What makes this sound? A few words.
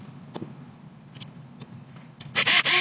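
cordless drill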